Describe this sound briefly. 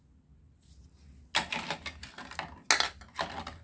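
Plastic toy kitchen pieces being handled: scattered clicks and knocks of toy vegetables, pot and bowl.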